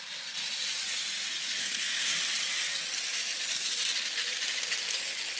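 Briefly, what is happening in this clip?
Battery-powered Plarail 200 Series Shinkansen toy train running on plastic track: a continuous rattling clatter of its motor gearbox and plastic wheels on the rails, growing louder and softer several times as it circles.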